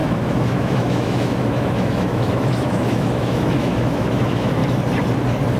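Steady low rumbling background noise, even and unbroken, with a strong low hum.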